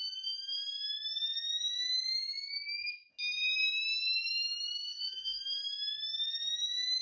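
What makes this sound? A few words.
fire alarm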